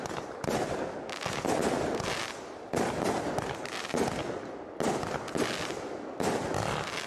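Jorge Nibiru (JW2035) fireworks battery firing: a sharp bang about every second or so as each shell bursts, followed by a dense crackle of stars that fades. The crackle dies away near the end.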